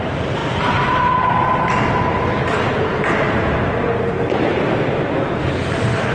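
Ice hockey rink sounds: sharp clacks of sticks and puck against the ice and boards, the sharpest about four and a half seconds in, over the echoing noise of the arena, with a held call about a second in.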